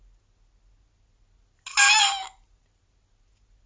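A single short, high-pitched call about two seconds in, lasting under a second.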